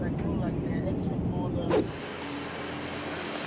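Steady low rumble of airliner cabin noise, cut off by a sharp click about two seconds in. It gives way to a quieter, steady traffic hum with one held tone, as from a vehicle idling.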